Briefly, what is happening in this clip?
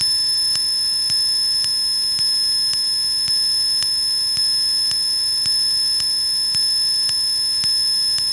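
Steady electrical whine from the Cessna 152's radio and intercom audio feed: several fixed high-pitched tones with a faint regular ticking and no speech on the frequency.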